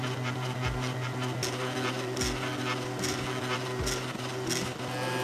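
A 3D printer's stepper motors running during a print, a steady whirring hum with faint regular ticks as the print head moves.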